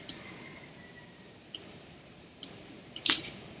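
Sharp, separate clicks of a computer mouse or keyboard while a web page is opened: a quick pair about a fifth of a second in, single clicks near two seconds and near three, and a louder pair just after three seconds.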